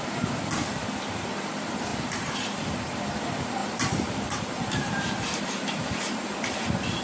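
Spoons clicking and clinking against plates now and then, at uneven intervals, over a steady low background noise.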